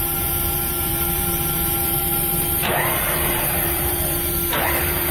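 Ship's machinery running with a steady hum and a few fixed tones. Two sudden rushes of noise come about two seconds apart, each fading within half a second.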